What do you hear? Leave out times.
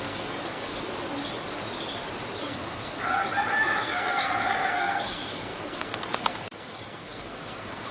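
Small birds chirping at a high pitch, over and over.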